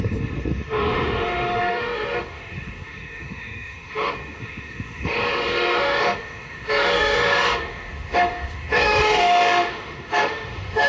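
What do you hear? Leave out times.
An Amtrak locomotive's multi-chime air horn sounds a series of blasts over the low rumble of the train.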